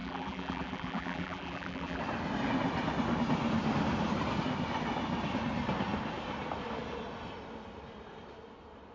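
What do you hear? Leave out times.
A train passing at speed.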